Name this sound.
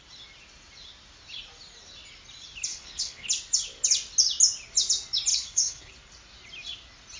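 bird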